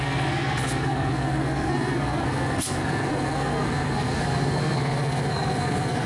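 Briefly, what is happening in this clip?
Metra bilevel commuter train passing, with a steady rumble of wheels on rail and the low hum of the diesel locomotive pushing at the rear.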